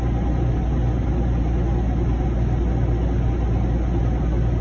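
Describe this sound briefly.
Semi truck's diesel engine and road noise at highway speed, heard from inside the cab: a steady low drone.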